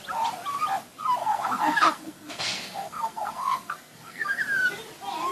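A young Australian magpie singing: a run of short warbled, gliding notes, with brief breaks between phrases.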